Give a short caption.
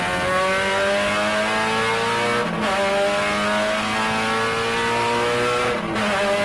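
K24A2 four-cylinder engine of a 1999 Honda Civic Si race car, heard from inside the cabin and revving hard.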